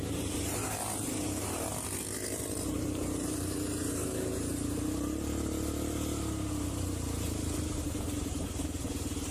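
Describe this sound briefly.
Quad bike (ATV) engines running steadily at close range.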